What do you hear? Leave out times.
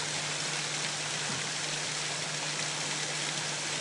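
Steady rush of a shallow creek flowing over rocks, with a steady low hum underneath.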